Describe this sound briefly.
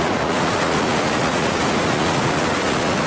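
Ocean surf breaking and washing in over the shore, a steady rushing wash with no separate crashes standing out.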